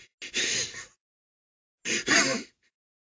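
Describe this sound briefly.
A man laughing breathily under his breath: three short gasping bursts of laughter with silence between them.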